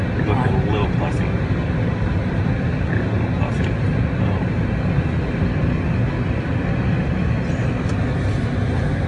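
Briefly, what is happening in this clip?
Steady low rumble of a car idling, heard from inside the cabin, with faint mumbled speech now and then.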